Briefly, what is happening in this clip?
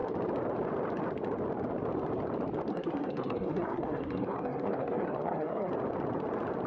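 Loud, steady rushing noise of strong wind and rough water, with a boat engine's drone underneath, unbroken throughout.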